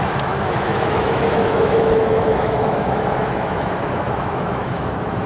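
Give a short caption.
Steady outdoor background noise.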